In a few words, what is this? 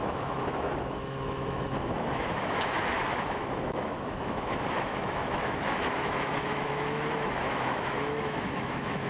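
snowmobile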